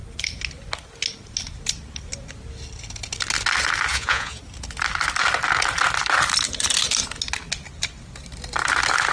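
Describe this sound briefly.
Snap-off utility knife blade shaving and scraping a bar of soap, the soap crumbling into flakes.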